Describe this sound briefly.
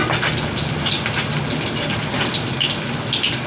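Lumpia spring rolls deep-frying in hot oil in a pan: steady sizzling with many small pops and crackles throughout.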